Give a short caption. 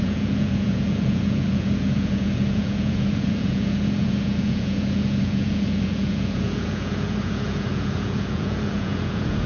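New Holland TC5.90 combine harvester running steadily while harvesting barley: a continuous engine and threshing drone.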